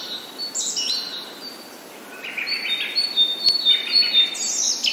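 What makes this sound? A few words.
birds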